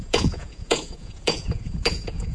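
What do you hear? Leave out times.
Hand hammer striking a steel chisel held against a stone block.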